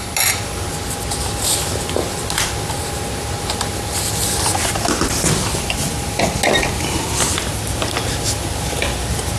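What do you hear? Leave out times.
Handling noises while power-tool gear is being set up: scattered light clicks, taps and knocks over a faint steady hum. Neither the grinder nor the vacuum cleaner is running.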